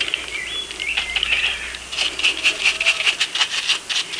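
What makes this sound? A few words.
brush scrubbing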